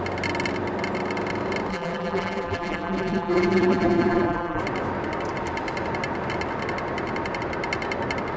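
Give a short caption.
Car cabin noise while driving: an engine hum over steady tyre and road noise.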